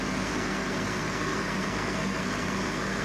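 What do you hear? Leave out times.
22 kVA Able diesel generator running steadily at about 1,500 rpm while carrying a light load of about 5 kW.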